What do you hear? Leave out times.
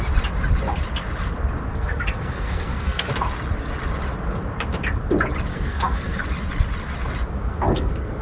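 Wind rumbling on the microphone, with water lapping and slapping against a small boat's hull in short, irregular splashes and clicks.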